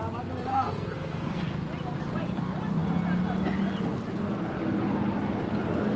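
Roadside traffic ambience: a steady engine hum from passing and idling vehicles, with people talking indistinctly in the background.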